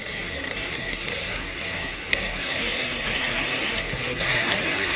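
Steady rush of wind and water around a catamaran under sail in a squall, a little louder from about two seconds in, with a few faint ticks.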